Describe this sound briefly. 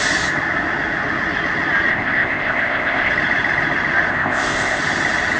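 Class 158 diesel multiple unit standing at the platform with its engines idling, a steady drone.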